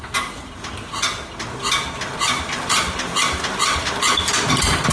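Regular mechanical clicking, about two clicks a second and growing louder, as the Quick Truck's diesel engine is cranked by hand. A low rumble comes in near the end.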